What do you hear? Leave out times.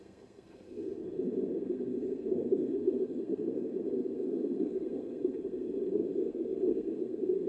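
Made-up creature call for an 'African manatee', built from manatee and Desmostylus sound recordings.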